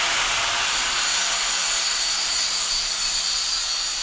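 Power tool running steadily under load, a loud hiss with a faint high whine through it, as in cutting.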